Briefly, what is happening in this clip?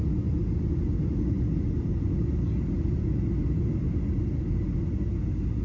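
Boeing 737-800 cabin noise on final approach, heard from inside at a window seat: a steady low roar of engines and rushing air, unchanging throughout.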